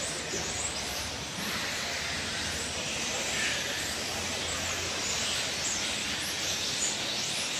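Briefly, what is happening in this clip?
Several electric RC touring cars racing, their brushless motors whining in repeated short rising and falling sweeps as they accelerate and brake through the corners, over a steady hiss.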